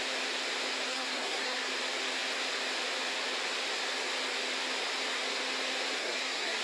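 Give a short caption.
EF65 electric locomotive's cooling blowers running with a steady rushing hum as the locomotive stands ready to depart.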